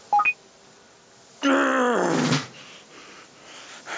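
A man's strained grunt of effort while raising dumbbells, about a second long and falling in pitch, starting a little past the middle. A brief short sound comes just before it, near the start.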